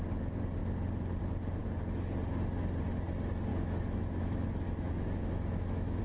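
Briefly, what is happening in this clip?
Robinson R22 helicopter in steady flight, heard from inside the cabin: a loud, unchanging drone of its four-cylinder piston engine and rotors, a deep hum with steady higher tones above it.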